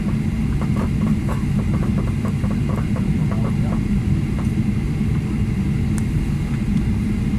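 Steady low rumble inside a jet airliner's cabin as it taxis with its engines at low power, the level even and not building toward takeoff thrust.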